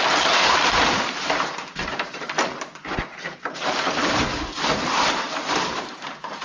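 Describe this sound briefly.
Hands scooping loose birch wood shavings off the floor and pushing them into a bag.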